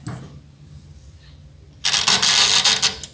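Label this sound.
oven timer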